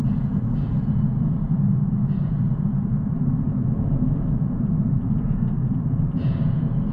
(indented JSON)
{
  "title": "Tempelhof, Berlin - fence vibration and a signal",
  "date": "2013-12-17 13:35:00",
  "description": "sound and vibrations of a long barrier fence around the planned pond area. there's a strange signal audible in the recording. i've heard it before, and first i thought it's a microphone malfunction. but it seems it's induced by activity from the nearby former radar station (or listening post?) which is odd. is it still active?\n(PCM D50, DIY contact mics)",
  "latitude": "52.48",
  "longitude": "13.40",
  "altitude": "41",
  "timezone": "Europe/Berlin"
}